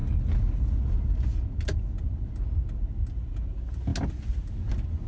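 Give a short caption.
Car driving, heard from inside the cabin: a steady low engine and road rumble.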